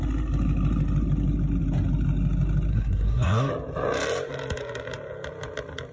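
2012 Ford Mustang Boss 302's 5.0-litre V8 running with a deep, loud exhaust rumble, then revved briefly with a rising pitch about three and a half seconds in, after which it drops back to a much quieter idle.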